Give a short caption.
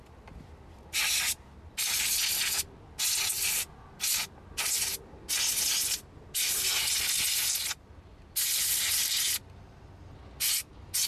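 Compressed-air blow gun fired in many short, irregular bursts of loud hissing, blowing dust out of a clogged Webasto Air Top 2000 ST diesel air heater.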